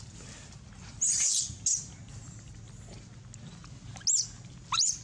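Macaques screeching: a harsh, high screech about a second in, a short one just after, then two shrill squeals that sweep up in pitch near the end.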